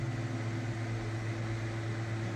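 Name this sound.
hum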